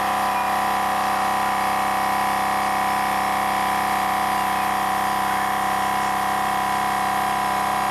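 Milwaukee M18 Fuel 2-gallon cordless air compressor running steadily, its motor-driven pump refilling the tank as the tank's air is drawn off into a flat truck tire.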